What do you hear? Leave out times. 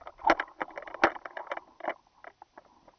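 Pike striking and thrashing on a perch lure, heard through an underwater camera on the line: irregular bursts of sharp knocks and crackling as the fish shakes the lure and the line jerks. There are three main bouts.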